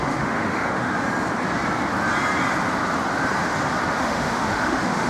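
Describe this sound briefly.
Steady, loud hum of road traffic noise.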